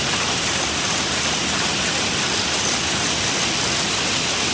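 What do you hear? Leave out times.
Many rapier looms with jacquard heads weaving saree fabric together in a weaving shed, making a loud, steady, dense mechanical clatter with no let-up.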